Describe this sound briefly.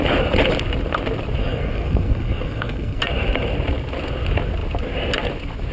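Mountain bike rolling over a dry dirt and gravel singletrack: a steady rumble of the tyres on the trail, with a few sharp clicks and knocks from the bike over the ride.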